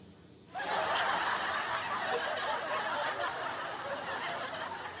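A man's stifled, breathy laughter, starting suddenly about half a second in and slowly trailing off.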